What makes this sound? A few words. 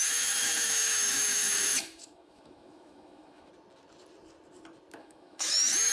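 drill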